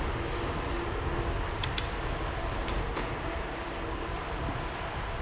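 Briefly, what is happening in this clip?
Mountain bike rolling fast on asphalt inside a stone tunnel.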